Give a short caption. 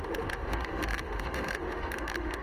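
Wind rushing over a handlebar-mounted action camera on a road bike at about 35–38 km/h, steady and loud, with road and tyre noise beneath.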